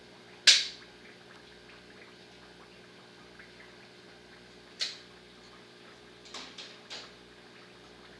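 Steady hum of a turtle-tank water pump, with one sharp click about half a second in and a few fainter clicks later on.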